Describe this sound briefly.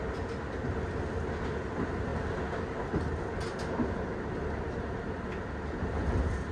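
Kawasaki R62 subway train running through a tunnel, heard from inside the front car: a steady rumble of wheels on rail with a constant hum and scattered clicks.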